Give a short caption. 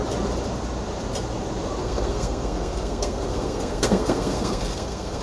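Riding inside a moving passenger train car: the steady low rumble of the train running, with the wheels clicking over rail joints.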